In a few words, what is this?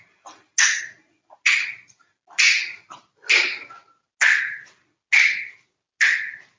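breathing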